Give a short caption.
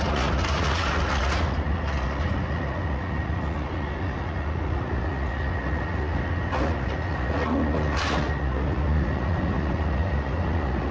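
Garbage truck's diesel engine running, with repeated sharp knocks and bangs.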